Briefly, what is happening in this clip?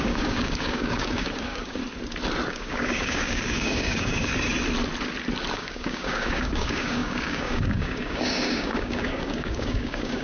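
Mountain bike rolling down a dirt singletrack trail: tyres running over dirt and roots, with frequent knocks and rattles from the bike over bumps.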